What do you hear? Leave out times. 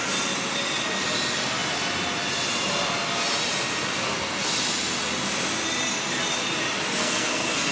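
Steady, dense room noise inside a restaurant, with faint clatter and scattered short squeaky tones over it.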